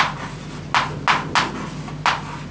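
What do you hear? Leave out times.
Chalk writing on a chalkboard, letter by letter: about a dozen short, sharp chalk strokes and taps at uneven intervals.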